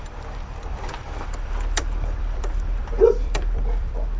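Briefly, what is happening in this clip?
Pliers clinking and clicking against a car battery's negative terminal clamp as it is tightened: a few sharp metal knocks.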